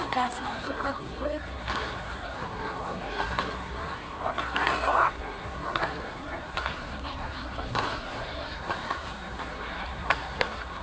Baishatun, 苗栗縣通霄鎮 - Mazu Pilgrimage activity
Firecrackers and fireworks, Many people gathered in the street, Baishatun Matsu Pilgrimage Procession, Mazu Pilgrimage activity
Tongxiao Township, Miaoli County, Taiwan, 9 March, ~10:00